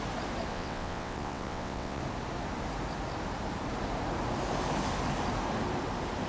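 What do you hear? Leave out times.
Hydraulic excavator with a demolition shear at work, its engine and hydraulics running steadily while the shear tears into the stainless-steel body of an E217-series bilevel Green car.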